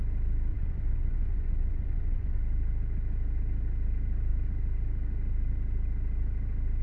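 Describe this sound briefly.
JCB 3CX backhoe loader's diesel engine running at a steady pace while driving, a constant low rumble heard from inside the cab, with a faint steady high-pitched whine above it.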